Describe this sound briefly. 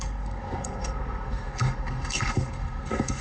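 Scissors snipping electrical tape on a small food-processor motor.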